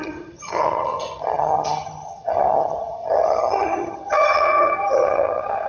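Several shelter dogs in their kennel runs howling and barking, long pitched cries starting one after another about every second and overlapping.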